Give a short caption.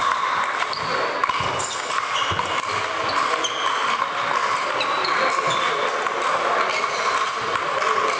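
Table tennis balls clicking off sandpaper bats and the table in quick rallies, with other tables' rallies and a murmur of voices echoing around a large hall.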